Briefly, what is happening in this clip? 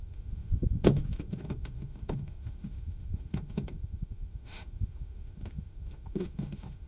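A string of sharp clicks and knocks from small fish and fishing tackle being handled at a plastic bucket on a fibreglass boat.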